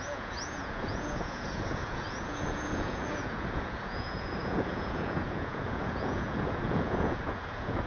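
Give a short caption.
Wind buffeting the microphone: a steady rough rumble.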